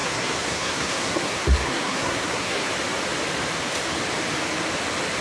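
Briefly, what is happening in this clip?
Steady rushing of the two-tier Hegu Falls, an even roar of falling water.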